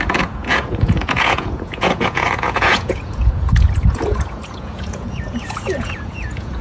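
Water splashing and sloshing, with irregular scrapes and knocks and a few low thumps about three and a half seconds in.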